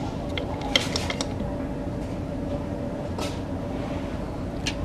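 Small metal parts and tools clicking and clinking as they are handled against a motorcycle engine's underside: a few clicks about a second in, one at about three and a half seconds, and a quick cluster near the end, over a steady low hum.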